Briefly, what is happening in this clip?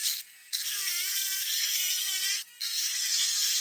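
Dremel rotary tool whining as its bit grinds into fossil shell rock, the pitch wavering as it bites under load. The grinding breaks off briefly several times.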